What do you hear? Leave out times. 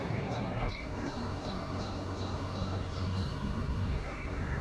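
Steady outdoor background noise with birds chirping.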